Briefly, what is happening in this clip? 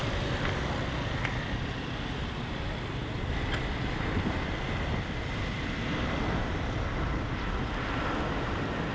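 Steady street traffic noise from motorbikes and cars, with a constant low rumble throughout.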